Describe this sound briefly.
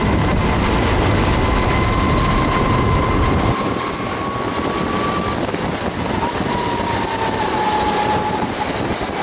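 Sodi rental kart's engine running flat out on track, its pitch rising and falling with speed through the corners.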